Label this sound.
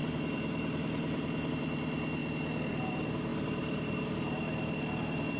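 diesel engine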